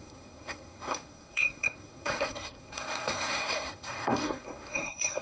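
Craft tools being handled while glue is brushed on: scattered light taps and clicks, two short ringing clinks like something tapped against a glass jar (about a second in and again near the end), and a brief rustle of brushing in the middle.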